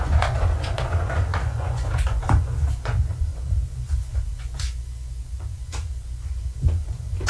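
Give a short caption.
Plastic ball rolling and rattling around the track of a Catit circular trackball toy as a kitten bats at it.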